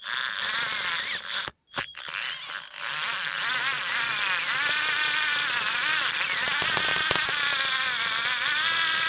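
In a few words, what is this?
electric motor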